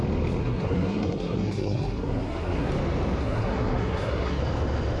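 Motorcycle engine running steadily with road noise while riding, loud and even throughout.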